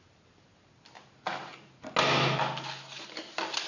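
Envelope Punch Board punch pressed down hard through two layers of paper: one sudden loud clunk about two seconds in, with a short ring fading after it. Paper rustles just before, and a few lighter clicks come near the end.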